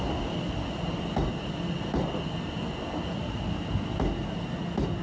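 Train wheels knocking over rail joints: two pairs of sharp knocks, each pair under a second apart, over a steady running hum with a faint high whine.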